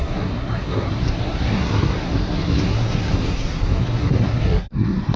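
Wind buffeting the microphone of a camera riding on a moving bicycle: a steady, rumbling rush heaviest in the low end. It cuts out abruptly for a moment about four and a half seconds in.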